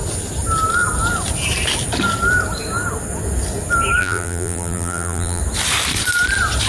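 A bird repeatedly calling a short whistled note that rises slightly and then drops, about once every second and a half. A brief rustle of movement in the undergrowth comes about six seconds in.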